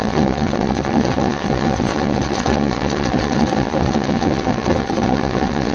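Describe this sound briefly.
Rain drumming on a car's roof and windows, heard from inside the car: a dense, steady patter.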